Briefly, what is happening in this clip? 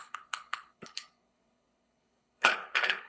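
A manual pull-cord food chopper mincing fresh ginger.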